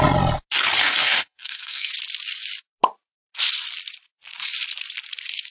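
Close-miked ASMR handling noises: a string of short crinkling, scraping bursts with brief gaps between them, and one sharp pop about two and a half seconds in.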